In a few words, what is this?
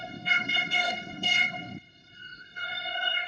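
train horn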